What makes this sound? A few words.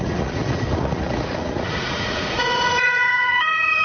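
police siren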